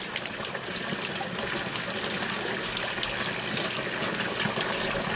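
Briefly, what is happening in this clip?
Water pouring onto a waterwheel and splashing down into the stream below, a steady rush of water.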